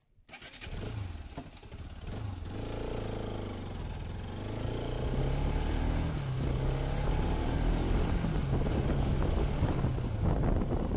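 A motor vehicle's engine pulling away from a standstill and accelerating, its note rising and falling as it gathers speed, with wind and road noise growing louder.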